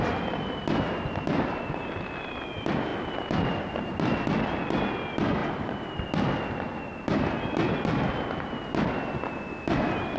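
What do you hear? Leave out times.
Fireworks display: aerial shells bursting in rapid succession with sharp bangs.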